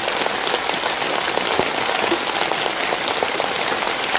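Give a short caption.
Steady rain falling on a surface: an even hiss with many small individual drop taps scattered through it.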